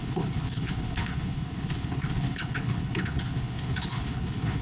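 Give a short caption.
Scattered metallic clicks and clinks of pliers working on the shoe springs and hardware of a rear drum brake.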